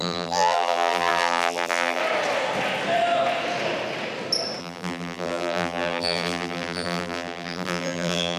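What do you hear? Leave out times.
Basketball being dribbled on a hardwood gym floor during play, under a steady din of spectators' and players' voices and shouts, echoing in a large gymnasium.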